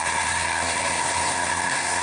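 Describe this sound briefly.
80cc PK80 two-stroke motorized-bicycle engine buzzing at high revs under way.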